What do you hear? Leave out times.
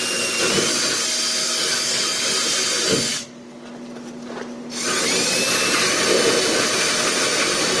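Cordless drill spinning a wire wheel brush against the rusty steel latch edge of a pickup tailgate, scrubbing the rust off.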